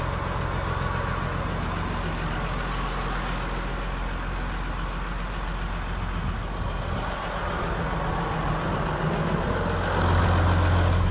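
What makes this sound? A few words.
tractor engine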